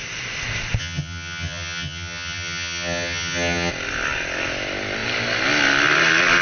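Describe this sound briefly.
Honda CRF250R's four-stroke single-cylinder engine racing hard, its pitch climbing repeatedly under throttle and dropping off sharply each time the throttle is chopped. Wind buffets the microphone throughout.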